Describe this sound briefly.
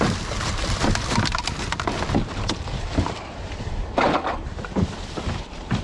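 Plastic rubbish bags crinkling and rustling as gloved hands rummage through them inside a plastic wheelie bin, with scattered knocks of items against the bin.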